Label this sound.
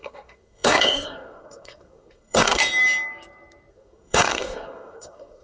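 pistol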